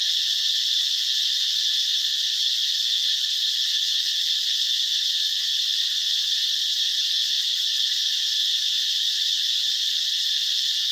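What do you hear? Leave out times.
A dense chorus of calling insects: a steady, unbroken high-pitched hiss with no pauses.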